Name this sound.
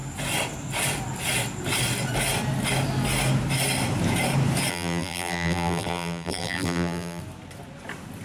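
meat grinder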